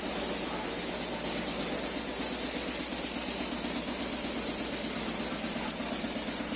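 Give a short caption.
Row of Richpeace multi-needle shuttle quilting machines running, a loud, steady, rapid mechanical clatter of the needle bars stitching.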